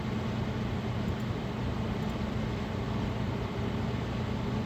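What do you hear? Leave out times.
Cooling fans of a running gaming PC (Cooler Master case fans, a Corsair liquid cooler and an MSI GTX 970 graphics card) running steadily: an even rush of air with a low, constant hum.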